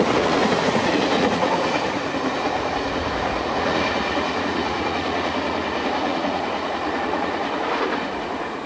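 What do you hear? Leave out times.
An electric express train approaching on a curve, its wheels clattering over rail joints and points as it runs toward the station.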